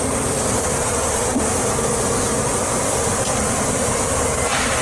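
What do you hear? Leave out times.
Honeybees buzzing steadily over an open hive of a colony that has lost its queen.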